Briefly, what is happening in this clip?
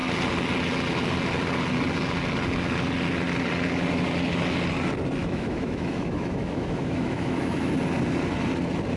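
A passenger train running along the line, heard from on board: a steady rumble of engine and wheels on the track.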